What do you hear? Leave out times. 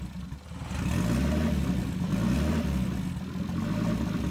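BMW E30's turbocharged M50TU straight-six running.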